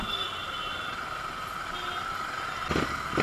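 Royal Enfield Continental GT 650's parallel-twin engine running at low speed in slow stop-and-go street traffic, with two short thumps about two and a half seconds in.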